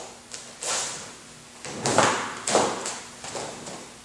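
Bare feet shuffling and stepping on foam floor mats, with the swish of a karate uniform, as a fighting stance is taken. There are a few soft scuffs, the loudest about two seconds in.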